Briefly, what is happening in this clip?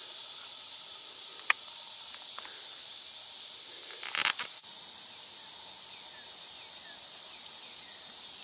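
Steady chorus of insects, a continuous high-pitched drone.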